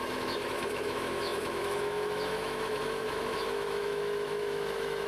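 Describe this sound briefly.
Keeway Hurricane 50 scooter's two-stroke engine idling fast and steady while its carburettor is adjusted.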